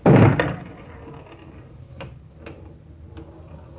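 One loud thunk from a coin-operated pinball slot machine as a ball is shot into the playfield, then three faint ticks as the ball strikes the pins on its way down.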